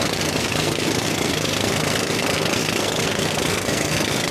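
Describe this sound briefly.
Engine of a motorised bangka outrigger boat running steadily while the boat is under way at sea, a loud, even, continuous engine noise with no let-up.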